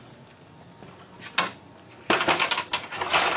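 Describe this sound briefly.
Aluminium stepladder being handled and set up: a few light clicks.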